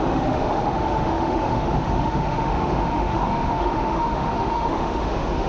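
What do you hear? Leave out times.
MTR Airport Express electric train moving off along the platform.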